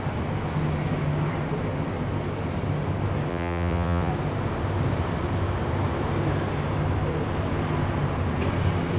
Rende 2nd Rd., 桃園市八德區 - Fireworks and firecrackers
Fireworks and firecrackers, traffic sound
Zoom H2n MS+XY
Bade District, Taoyuan City, Taiwan, 1 March 2018